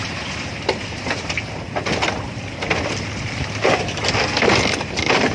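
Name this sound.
knocks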